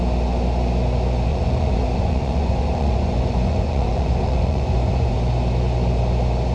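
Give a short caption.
Steady in-flight drone of a Bombardier Dash 8-100's twin turboprop engines and propellers heard inside the cockpit: a constant low hum with several steady tones.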